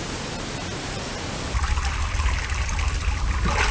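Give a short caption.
Red deer stag wading in a shallow woodland pool: water trickling and splashing, with a few louder splashes as it moves, over a steady low hum.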